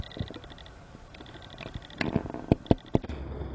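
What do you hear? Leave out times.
Insects chirping in repeated short bursts at one steady high pitch.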